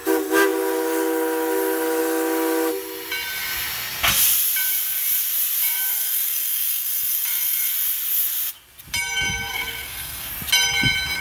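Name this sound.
steam locomotive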